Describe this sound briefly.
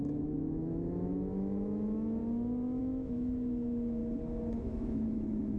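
Motorcycle engine pulling away under steady acceleration.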